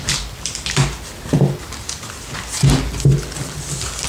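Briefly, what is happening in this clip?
Cardboard mailer being pulled and torn open by hand: scattered crinkling, tearing of tape and cardboard, and small knocks.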